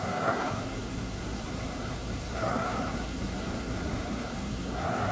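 Soft, slow breathing of a person lying at rest, three quiet breaths about two and a half seconds apart.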